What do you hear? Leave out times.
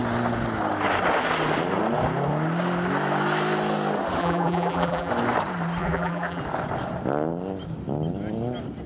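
Opel Corsa B GSi's 1.6-litre 16-valve four-cylinder engine revving hard on a gravel rally stage, its pitch climbing and dropping back again and again as the car accelerates, shifts and lifts off through the corners.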